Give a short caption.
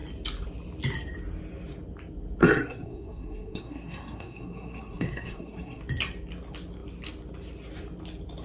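A person chewing soft pasta and bread close to the microphone: many short wet mouth clicks and smacks.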